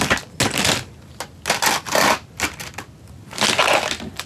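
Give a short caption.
Plastic pens and markers clicking and clattering against each other and into pen holders as they are picked up and sorted, in irregular clusters with short pauses between.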